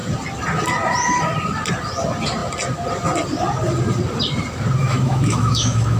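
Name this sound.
bird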